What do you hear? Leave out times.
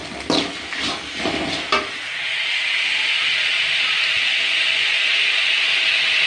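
Tomatoes, onions and dried red chillies frying in an aluminium pan with a steady sizzle.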